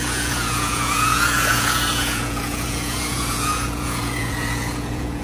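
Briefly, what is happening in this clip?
Kyosho Mini-Z MR03 RC car's small electric motor whining. Its pitch rises and falls over and over as the car speeds up and slows around the track. A steady low hum runs underneath.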